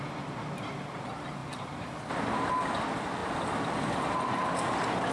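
Vintage electric tramcar running along the rails toward the listener, getting louder over the last few seconds, with a steady whine coming in near the end.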